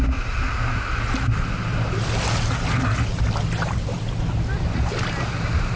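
Steady low rumble of a moving outrigger boat, with two sharp knocks in the first second and a half and a rushing hiss that swells and fades again between about two and four seconds in.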